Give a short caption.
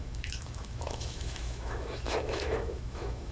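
Close-miked biting and chewing of an ice cream macaron: many short crunches and clicks from the shell, with wet chewing and mouth sounds, over a steady low hum.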